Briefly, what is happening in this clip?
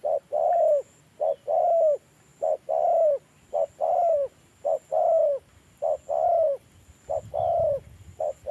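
Spotted dove giving its bowing coo to another dove over and over.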